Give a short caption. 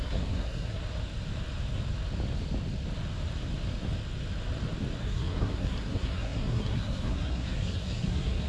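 Wind rumbling on a GoPro's microphone as it rides along on a moving bicycle.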